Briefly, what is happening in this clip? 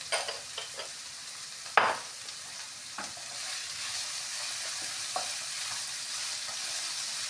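Sliced onions and capsicum sizzling in oil in a nonstick kadai.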